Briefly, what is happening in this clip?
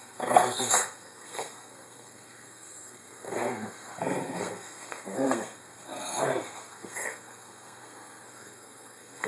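Small fluffy dog growling in play while it tussles with a plush toy, in short irregular bursts with a few quiet gaps.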